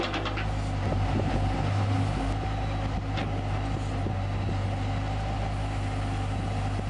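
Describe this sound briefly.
Bobcat S185 skid-steer's diesel engine running steadily while its backhoe bucket digs.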